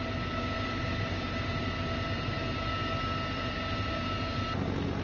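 Steady drone of a CH-53E Super Stallion helicopter heard from inside its cabin, a low rumble with a steady high whine over it. The sound shifts abruptly just after the start and again near the end.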